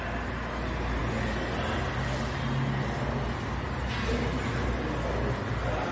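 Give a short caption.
Steady low background rumble with a hum, like road traffic noise, at a constant level.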